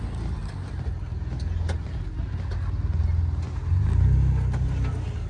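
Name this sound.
jeep engine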